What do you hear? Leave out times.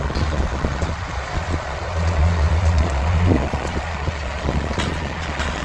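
Case-International 956XL tractor's six-cylinder diesel running steadily as it pulls a Claas twin-rotor rake rowing up hay, with wind noise on the microphone.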